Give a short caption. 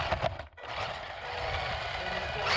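Electric RC car driving hard, heard from a camera mounted on the car: the motor's whine rises and falls with the throttle over a steady rumble of tyres on paving slabs.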